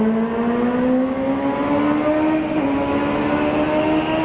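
Honda CBR600 sport bike's inline-four engine running at high revs under acceleration inside a road tunnel, its pitch climbing slowly and steadily, with wind rushing over the rider's microphone.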